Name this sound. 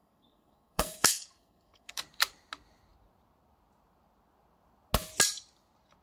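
air rifle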